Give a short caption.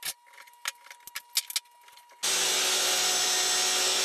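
Scattered light clicks and knocks of bar clamps being handled on a glued-up wood block.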